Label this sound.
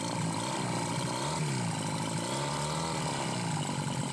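model airplane engine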